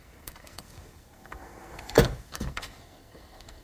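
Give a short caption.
Makita cordless drill-driver driving a screw into plywood.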